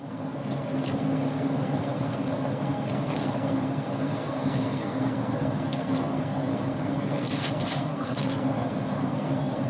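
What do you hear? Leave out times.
A steady low hum with a few held low pitches, under scattered faint clicks and rustles as hands roll pieces of dough into balls on baking paper.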